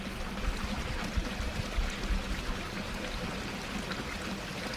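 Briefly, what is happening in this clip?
Small waterfall splashing steadily over rocks into a backyard pond.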